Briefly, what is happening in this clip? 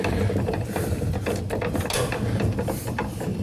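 Hand-cranked trailer tongue jack being wound, its gears clicking steadily as the jack lowers its wheel to the ground and lifts the trailer tongue off the hitch ball.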